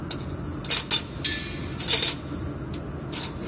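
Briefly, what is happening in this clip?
Steady low machine hum.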